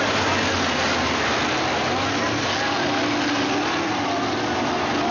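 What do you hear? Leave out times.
Dirt-track modified race cars running around the oval, their engines revving.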